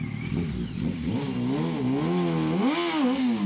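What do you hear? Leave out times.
Sport motorcycle engine revved hard again and again for a burnout: several rising and falling rev sweeps over a steady running note, with a thin wavering high squeal coming and going.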